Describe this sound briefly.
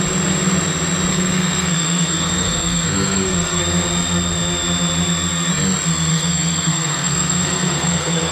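Multirotor drone's brushless motors and propellers buzzing steadily in flight, heard up close from a camera mounted on the frame, the pitch wavering slightly up and down now and then. A steady high whine runs over it.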